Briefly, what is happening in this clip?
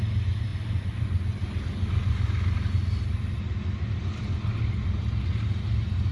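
Double-stack intermodal freight train rolling past, a steady low rumble of wheels and cars on the rails.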